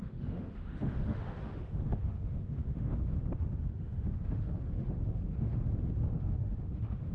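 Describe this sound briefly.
Wind buffeting the microphone of a camera riding in a moving dog sled, a steady low rumble over the hiss of the sled's runners on snow, with a few light knocks.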